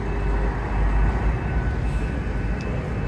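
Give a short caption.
Steady low rumble and hum of a GWR passenger train standing at the platform, with a faint steady whine above it.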